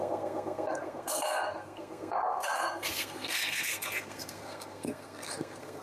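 Kitchen utensils scraping and clinking against an oval stainless steel baking dish as mascarpone cream is scraped off a silicone spatula and a metal utensil: several short scrapes and clinks, some with a brief metallic ring, then the steel dish is handled on a marble worktop near the end.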